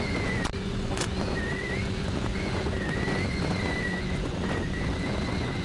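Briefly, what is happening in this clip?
Motorcycle engine pulling away and accelerating through the gears.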